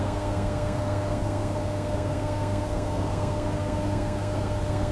berlin, friedelstraße: stromkasten - the city, the country & me: electrical pillar box
the city, the country & me: october 26, 2011